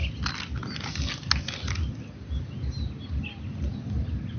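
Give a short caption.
Birds chirping over a steady low rumble.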